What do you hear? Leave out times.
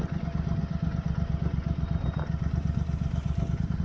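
Royal Enfield Interceptor 650's parallel-twin engine running steadily as the motorcycle rides down a rocky dirt trail, with a few short knocks from the rough ground.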